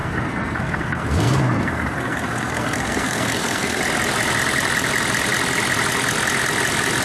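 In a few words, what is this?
diesel engine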